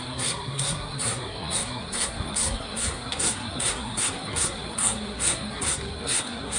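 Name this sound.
ratchet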